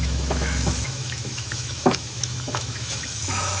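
Soft rustling as a shorn, heavily matted sheep fleece is handled and lifted, with one sharp knock about two seconds in. Under it runs a steady low hum that drops to a lower pitch about a second in.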